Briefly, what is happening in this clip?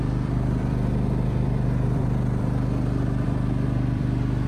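Sears Craftsman riding lawn mower engine running steadily at a constant speed as the mower is driven, heard close up from on board.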